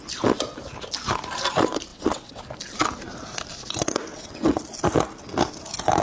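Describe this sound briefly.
Hard, thin sheets of clear ice being bitten and crunched: a dense, continuous run of crisp cracks and crunches.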